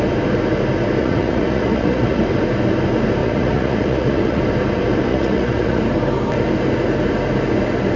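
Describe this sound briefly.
Steady whir of microsoldering bench equipment fans, with a constant hum underneath and no change throughout.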